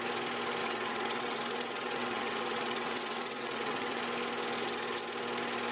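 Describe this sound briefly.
8mm film projector running, a steady mechanical whir with a constant hum that holds unchanged through the whole stretch.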